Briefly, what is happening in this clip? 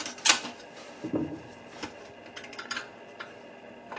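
Scattered light clicks and taps of black plastic toy wheels and small steel parts being handled and fitted onto the axles of a pressed-steel Tonka truck frame, over a faint steady hum.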